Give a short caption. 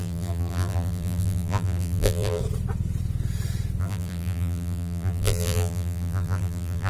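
Metal ladle clinking against a metal wok and a plate while scooping coconut-milk stew: about five sharp clinks spread apart.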